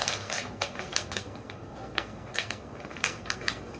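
Crinkling and crackling of a plastic packaging pouch being handled while a business card is slipped inside, with irregular crackles, a cluster near the start and more in the second half.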